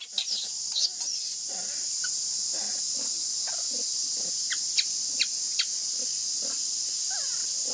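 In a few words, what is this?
insects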